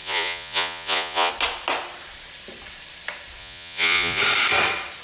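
A knife scraping sliced mushrooms off a plastic cutting board into a frying pan: a quick run of short scrapes and taps, over light sizzling from the pan. About four seconds in comes a louder burst of clattering lasting under a second.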